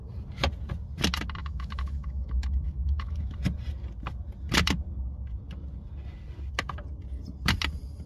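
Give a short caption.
Utility knife being pushed and stabbed through the plastic blower motor housing of a 2008 Pontiac G5 to cut it free: irregular sharp clicks and cracks of the plastic, with a low rumble beneath.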